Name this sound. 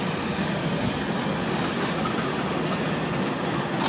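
freight train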